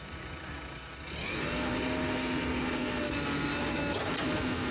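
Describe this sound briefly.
JCB backhoe loader's diesel engine running under load with a steady whine, as the rear bucket digs wet clay.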